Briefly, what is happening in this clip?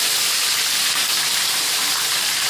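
Hot oil sizzling steadily around breaded chicken cordon bleu deep-frying in a pan, with a few faint clicks.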